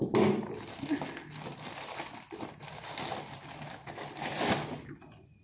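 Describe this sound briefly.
A plastic courier mailer bag being cut open and pulled apart by hand, its plastic crinkling and rustling.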